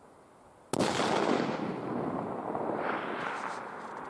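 A single .300 Winchester Magnum rifle shot about a second in: one sharp report followed by a long rolling echo that fades over the next few seconds.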